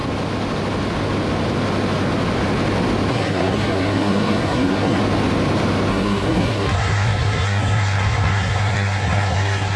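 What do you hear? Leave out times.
Pilatus Porter's engine and propeller running steadily in flight, a constant low drone with rushing air noise.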